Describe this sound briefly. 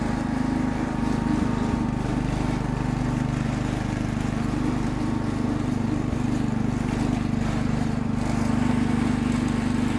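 Wheel Horse 310-8 garden tractor's Kohler single-cylinder engine running steadily under load as the tractor pushes heavy wet snow with its front plow blade.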